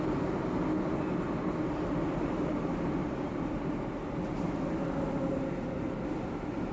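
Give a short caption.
Moscow metro train running in beneath the bridge: a loud, steady rumble of wheels on rails and running gear.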